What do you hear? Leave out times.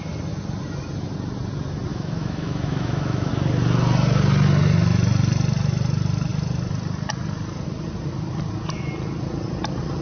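Motor vehicle engine running with a continuous low hum, swelling and easing a few times.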